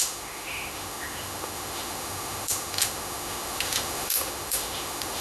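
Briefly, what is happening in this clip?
Lock pick and tension wrench working the pin stack of an American Series 5200 padlock: sharp small metallic clicks at irregular intervals, about seven in all, as pins are pushed and set. Faint chirping sounds in the background.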